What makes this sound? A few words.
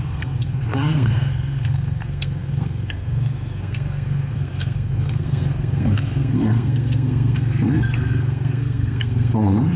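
chopsticks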